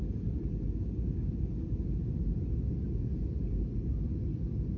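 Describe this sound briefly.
Steady low rumble of an airliner's cabin noise in flight, heard from a window seat.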